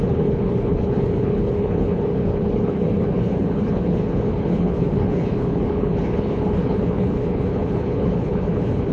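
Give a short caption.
Car driving at a steady cruising speed, heard from inside the cabin: a constant hum of engine and tyres on the road with a steady low drone.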